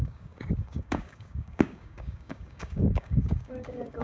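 Footsteps and handling bumps on a handheld camera as the person walks off: irregular knocks and thumps, the sharpest about one and two seconds in.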